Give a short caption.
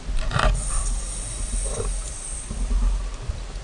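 Scuba diver breathing underwater through a regulator: a hiss on each inhale alternating with a bubbling rumble on each longer exhale, about three slow breaths.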